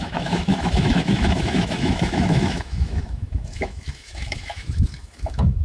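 Water being poured into a plastic jerrycan through a cut-off plastic bottle, splashing and trickling for about three seconds, then quieter with scattered knocks of the plastic containers being handled.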